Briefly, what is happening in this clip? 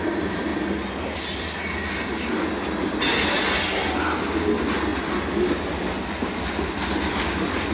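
Freight train's covered hopper cars rolling past: a steady rumble of steel wheels on rail, clacking over the rail joints.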